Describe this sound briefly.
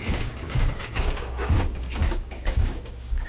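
Footsteps on wooden stairs and floorboards, with scattered knocks and clicks.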